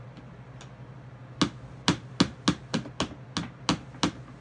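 Hard plastic toy playset pieces being handled, giving a run of about ten sharp clicks, roughly three a second, starting a little over a second in.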